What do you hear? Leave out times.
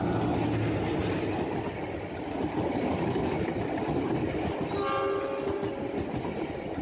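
A passenger train of stainless-steel coaches approaches and passes close by at speed. It grows steadily louder into a dense rumble with wheels clattering over the rail joints.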